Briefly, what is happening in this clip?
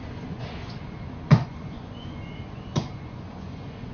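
Hands folding and shaping wholemeal bread dough on a silicone pastry mat: a series of soft slaps and taps as the dough is pressed, lifted and turned.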